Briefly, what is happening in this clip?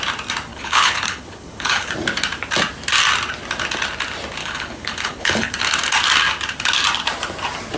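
A plastic 2x2 Rubik's cube being turned by hand: quick runs of clicking and clattering as the layers snap round, with short pauses between the runs.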